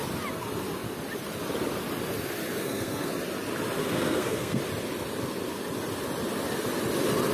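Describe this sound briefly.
Small Black Sea waves breaking and washing over a shallow sandy shore.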